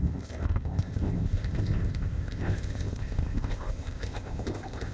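Wind buffeting the microphone, a steady low rumble, with a few light clicks scattered through it.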